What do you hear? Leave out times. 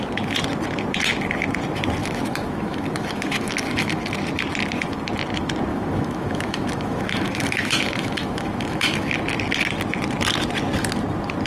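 Parts of a VF-1A Valkyrie toy figure clicking and rubbing as hands handle and adjust its legs.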